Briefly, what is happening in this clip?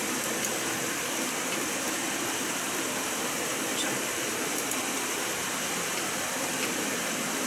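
Steady rushing background noise of the kind a running fan or air conditioner makes, with a few faint clicks.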